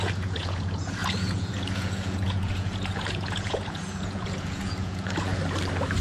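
Spinning reel being cranked and the rod handled while a hooked rainbow trout is reeled in, giving scattered clicks and taps over a steady low hum.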